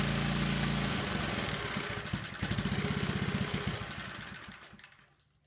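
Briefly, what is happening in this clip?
Small Briggs & Stratton 2 hp horizontal-shaft engine with points ignition, pulled on its recoil starter. A few short pulls.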